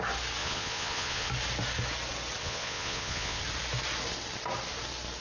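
Ground beef, bean and cheese mixture sizzling steadily in a hot electric skillet as it is stirred to melt the cheese in. Two sharp clicks of the stirring utensil against the pan stand out, one just after the start and a louder one near the end.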